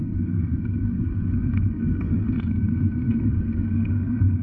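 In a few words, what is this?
bicycle riding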